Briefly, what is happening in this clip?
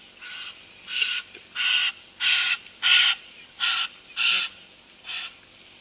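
Steady high chirring of crickets and other insects.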